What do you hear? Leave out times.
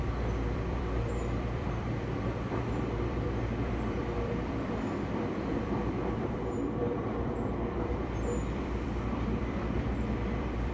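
Toyama Chiho Railway 20020 series (ex-Seibu New Red Arrow) electric train running, heard inside the car as a steady rumble of wheels and traction motors.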